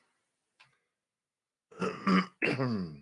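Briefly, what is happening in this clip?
A man clearing his throat.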